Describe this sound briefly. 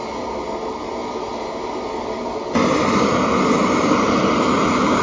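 Handheld gas blowtorch burning with a steady rushing flame, played into a hollowed potato to melt gold.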